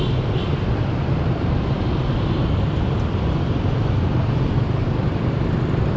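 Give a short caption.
Steady traffic rumble heard from a motorbike riding along in dense motorbike traffic: its own engine and the many motorbikes and cars around it.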